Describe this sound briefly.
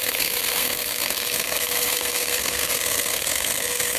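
MIG welding arc on steel channel.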